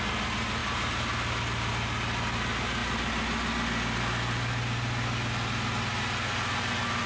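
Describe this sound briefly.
2024 Mercedes-AMG G63's 4.0-litre twin-turbo V8 idling steadily through an Akrapovic Evolution titanium exhaust. Its low idle note shifts slightly a few times.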